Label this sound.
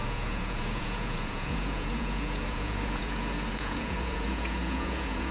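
machine hum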